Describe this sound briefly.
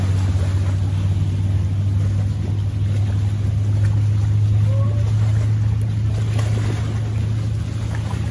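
Outdoor seaside ambience picked up by a phone microphone: small waves washing against shoreline rocks under a steady low drone.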